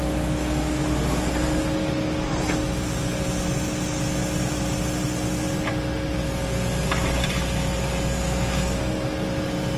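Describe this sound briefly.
Kubota KX080 excavator running steadily, its engine drone carrying a constant whine.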